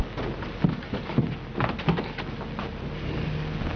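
Irregular soft knocks and shuffling noises over the steady hiss of an old film soundtrack.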